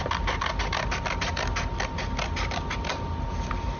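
Scissors snipping through painted paper in quick short cuts, about six or seven snips a second, thinning out to a few scattered snips near the end.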